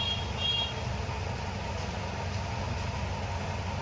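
Steady low mechanical hum, like a running engine or motor, with two short high-pitched chirps in the first second.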